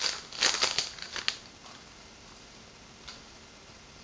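Crinkling and tearing of a baseball card pack's wrapper as it is opened by hand, a flurry of crackles in the first second and a half.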